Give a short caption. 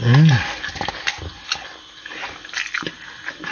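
Close-up chewing and mouth sounds of someone eating fried rice, with small wet clicks and smacks.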